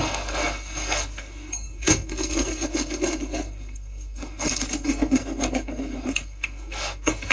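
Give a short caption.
Wheel pizza cutter rolling and scraping through the crisp baked bread crust of a bread pizza in repeated crunching strokes.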